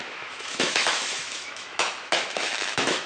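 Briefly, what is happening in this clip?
Aerial fireworks bursting overhead.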